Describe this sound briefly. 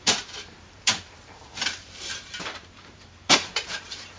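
Yard work amid rubble.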